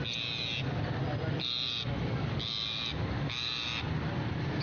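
Lovebirds giving about five shrill calls, each roughly half a second long, over a steady low hum of market crowd and traffic.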